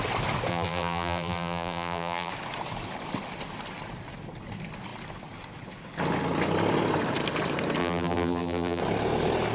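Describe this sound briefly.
Mercedes-Benz GLK 220 CDI 4MATIC's four-cylinder diesel working off-road, with its tyres churning and splashing through mud and water.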